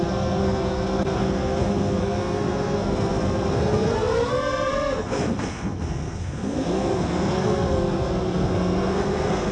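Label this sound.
drone motor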